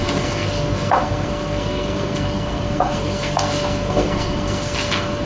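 A handful of short, sharp taps and knocks, the loudest about half a second in, over a steady hum in the room.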